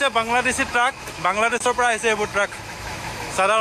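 A voice talking, with a truck's diesel engine idling low underneath.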